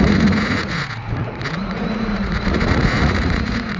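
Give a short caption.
SK450 quadcopter's electric motors and propellers buzzing, heard from the onboard camera.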